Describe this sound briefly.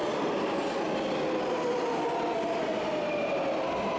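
R142A subway train running into an underground station: loud steady rail and wheel noise.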